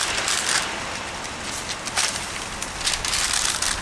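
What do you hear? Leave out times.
Metal spatula and utensils clattering and scraping on a flat-top griddle.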